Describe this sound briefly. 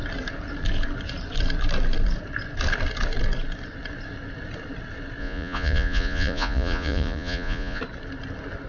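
Ride noise from a bicycle on city streets.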